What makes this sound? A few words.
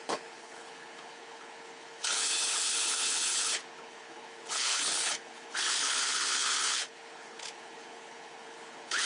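cordless drill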